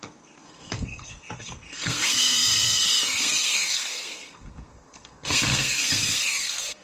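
Power drill-driver backing out screws from an aluminium housing cover: two short runs, each spinning up, holding steady and winding down, after a few light clicks and knocks of handling.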